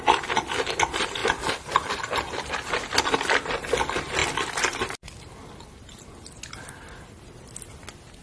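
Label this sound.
chewing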